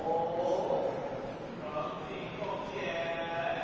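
Voices chanting in drawn-out, wavering tones, with a steady tape hiss underneath.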